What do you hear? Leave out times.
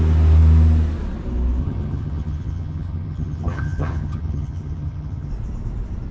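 A car, a taxi, drives past close by.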